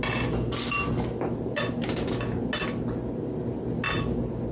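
Light clinks of a utensil against a plate or serving dish, about four of them spaced roughly a second apart, as peanuts are added around the papaya salad.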